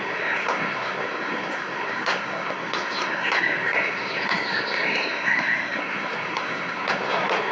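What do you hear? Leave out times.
Wood campfire of thin sticks crackling, with sharp irregular pops over a soft steady hiss.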